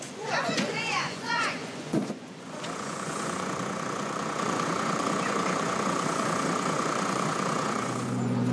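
Street-market ambience on a wet winter street: brief voices and a sharp knock, then a steady rushing noise like traffic on the wet road, joined near the end by a low steady hum.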